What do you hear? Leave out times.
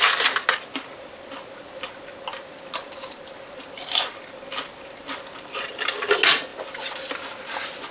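Hard plastic Doraemon popcorn bucket being handled: many clicks and taps as its hinged head lid and rubbery door flap are opened and shut, with several longer rustling bursts of popcorn shifting inside the bucket.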